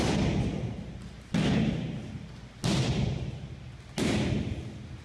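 Roundhouse kicks landing on Thai pads: four hard thuds about one and a half seconds apart, each trailing off in the room's echo.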